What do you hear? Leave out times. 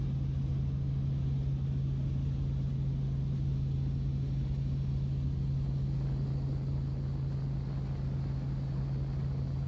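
Helicopter in flight heard from inside the cabin.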